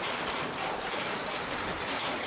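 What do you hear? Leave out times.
Hail and heavy rain falling hard: a steady, dense clatter of countless small impacts on pavement, vehicles and metal roofing.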